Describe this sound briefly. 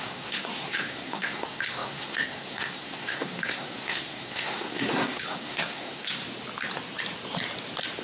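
Boston terrier chewing a walnut and smacking her lips.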